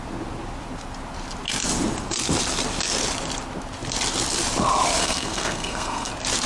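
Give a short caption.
Plastic shrink-wrap being torn off a laptop box by its pull tabs.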